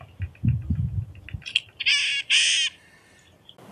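White-breasted nuthatch being handled for banding, giving two loud, harsh nasal calls about two seconds in, after a run of faint short notes.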